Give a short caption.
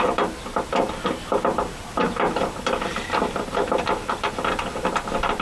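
Hand ratchet with a T30 Torx bit clicking in quick runs as it tightens the bolts of a door retaining strap bracket, in several bursts with short pauses between strokes.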